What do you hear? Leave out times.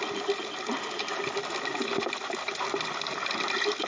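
Underwater sound picked up by a diving camera.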